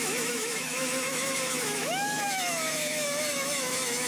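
RustBusters zinc wire spray welder running as it sprays zinc onto a sheet-metal patch: a steady hiss with a wavering hum, whose pitch jumps up about one and a half seconds in and then slowly sinks back.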